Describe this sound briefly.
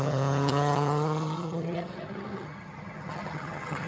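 Competition cars accelerating hard up a hill-climb road one after another, the engine note climbing and dropping back with each gear change.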